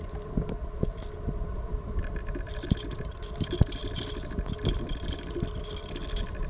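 Small plastic globe light bulbs with metal screw bases clicking and scraping on asphalt as a hand sets them down and shuffles them around. Under this runs the steady low rumble of a car engine.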